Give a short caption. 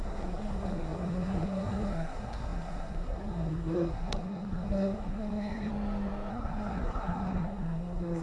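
Renault Sandero RS's 2.0-litre four-cylinder engine heard from inside the cabin under hard acceleration on track, its pitch climbing through the revs and dropping at each gear change.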